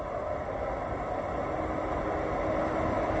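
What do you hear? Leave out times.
Electric locomotive hauling a container freight train approaches and passes: a steady rumble of wheels on rail that slowly grows.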